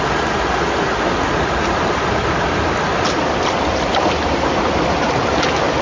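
Shallow river running steadily over rocks. In the second half there are a few short, sharp splashes as bare feet step through the water, the sharpest a little over halfway through.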